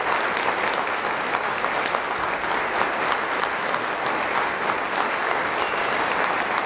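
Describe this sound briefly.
Audience applauding, steady and unbroken.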